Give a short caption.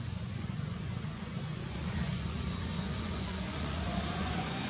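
Outdoor rumble and hiss that grows steadily louder.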